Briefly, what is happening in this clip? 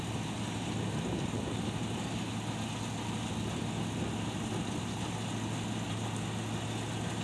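Wirtgen cold milling machine at work milling off asphalt: a loud, steady heavy diesel drone mixed with the noise of the cutting drum and conveyor, unchanging throughout.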